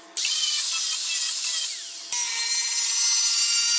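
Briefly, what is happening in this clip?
Angle grinder deburring stainless steel sheet edges in several passes.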